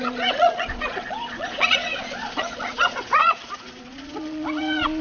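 Spotted hyenas calling: a quick run of short rising-and-falling cries. About four seconds in, one hyena starts a long, low whoop that slowly rises in pitch.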